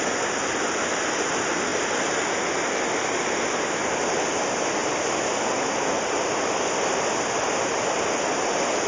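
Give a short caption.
Whitewater from the dam outlet rushing and churning down the concrete-walled channel below the dam.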